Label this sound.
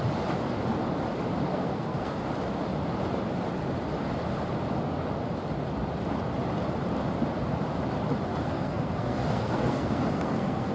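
wind and water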